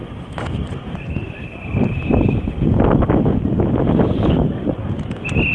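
Wind buffeting a handheld phone's microphone outdoors: a rough, rumbling noise that grows louder about two seconds in and stays strong for a few seconds.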